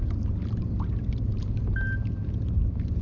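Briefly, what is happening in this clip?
Water lapping and slapping against a kayak hull, with wind buffeting the microphone.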